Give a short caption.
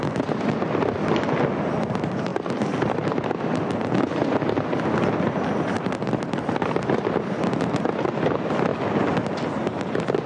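Large fireworks display going off in a dense barrage: rapid overlapping bangs and crackling with no break.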